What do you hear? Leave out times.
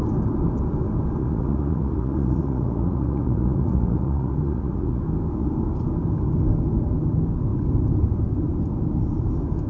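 A car driving at a steady pace: a constant low rumble of tyre and engine noise with a faint hum, unchanging throughout.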